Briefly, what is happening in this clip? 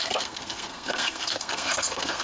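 A small cardboard box being opened by hand, its flaps and inner cardboard insert scraping and crinkling with irregular sharp taps.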